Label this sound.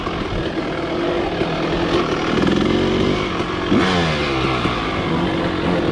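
dirt bike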